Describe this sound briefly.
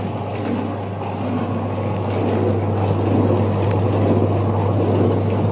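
Midea ST 3.20N countertop dishwasher running its wash cycle: a steady low hum from the pump motor under water spraying inside against the door, swishing in a regular swell and fade.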